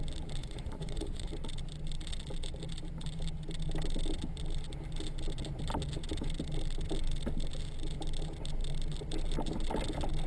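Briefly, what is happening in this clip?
Honda Gold Wing motorcycle running at low speed, heard from the trailer it is towing, with a steady low engine hum, road noise and the trailer's light rattling.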